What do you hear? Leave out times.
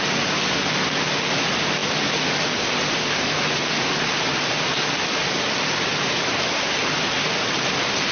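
Steady rain falling on tree foliage: an even hiss with faint scattered drop ticks. The low end is cut away by a high-pass filter.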